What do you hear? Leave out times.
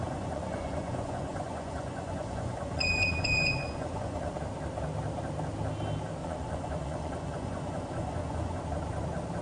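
Portable near-infrared grain analyzer running its reference scan: a steady low mechanical hum.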